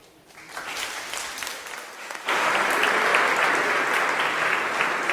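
Audience applause, starting faintly about half a second in and growing suddenly much louder about halfway through, with many individual claps.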